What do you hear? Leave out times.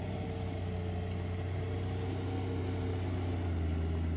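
Heavy diesel engine of earthmoving machinery running steadily.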